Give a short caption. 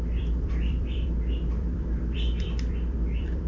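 Birds chirping in short high calls, scattered through the stretch, over a steady low rumble.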